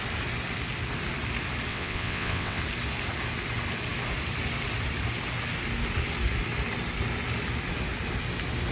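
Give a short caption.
Steady splashing hiss of a pond fountain's spray falling back onto the water surface.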